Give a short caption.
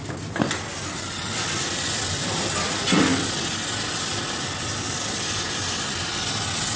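Gas torch hissing while hot glass is worked, with scattered sharp clinks of steel glassworking tools against the glass and the metal rod.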